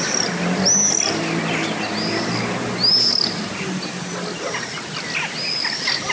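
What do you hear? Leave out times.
Swifts screaming as they fly overhead: many short, high, shrill calls in scattered runs throughout.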